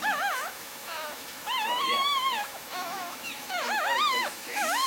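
Newborn puppies squealing and whimpering: about six short, high, wavering cries, one after another.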